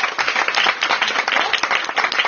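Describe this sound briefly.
Audience applauding.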